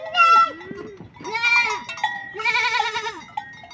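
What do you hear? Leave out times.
A pen of goats bleating again and again, short arching calls from several animals at once, some overlapping.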